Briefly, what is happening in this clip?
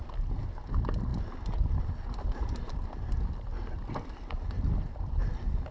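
A mountain bike rolling over a dirt forest trail, with wind rumbling on the microphone. Frequent small clicks and rattles come from the bike and its tyres on the loose ground.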